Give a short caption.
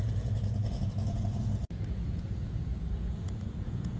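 Classic American cars' engines running with a low rumble as the cars roll past at low speed, one after another.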